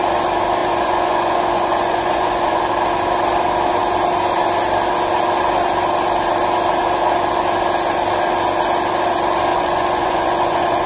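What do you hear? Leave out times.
A compressed-air paint spraying rig running steadily: a constant machine hum with steady tones under an even hiss of air, with no break.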